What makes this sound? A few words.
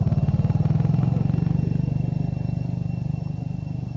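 vehicle engine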